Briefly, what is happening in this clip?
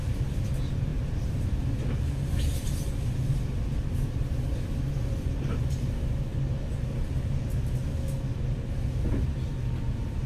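Inside the passenger cabin of a Stadler FLIRT electric multiple unit under way.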